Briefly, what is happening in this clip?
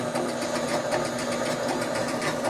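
1976 Gottlieb Card Whiz electromechanical pinball machine switched on, buzzing steadily from the moment it powers up, with faint regular ticking in the background. The buzz comes from a relay, which the owner thinks is the first ball relay.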